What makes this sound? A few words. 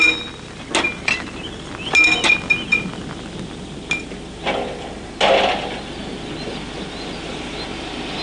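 steam train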